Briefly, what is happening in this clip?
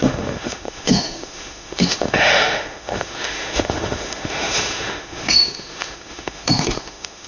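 Axe blows on a fallen log: about fourteen sharp, irregular chops, many with a brief high metallic ring from the axe head.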